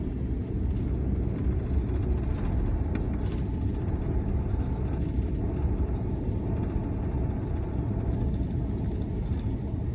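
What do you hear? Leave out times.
Steady low rumble of cabin noise inside an Airbus A330 airliner, the engines and airframe droning evenly with no sharp events.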